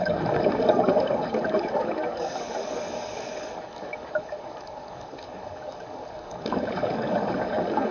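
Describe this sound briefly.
Scuba diver's breathing heard underwater through the regulator.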